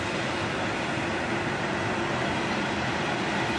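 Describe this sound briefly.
Passenger train hauled by an SJ Rc6 electric locomotive rolling past, a steady noise of wheels on rail from the coaches.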